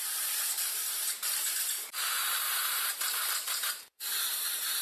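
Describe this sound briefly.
Spray paint hissing from a spray nozzle, stopping and restarting several times.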